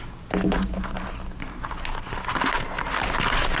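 Paper banknotes and a clear plastic binder pocket rustling and crinkling as a stack of cash is pulled out by hand, with scattered crackles that grow busier and louder near the end.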